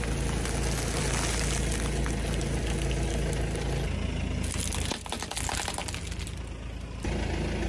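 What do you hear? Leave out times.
A car tyre rolling over and crushing packaged snacks and plastic jars: several runs of crackling and snapping.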